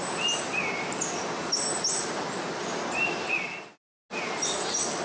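Small birds chirping in short repeated two-note calls over a steady hiss of background noise. All sound drops out for a moment about four seconds in.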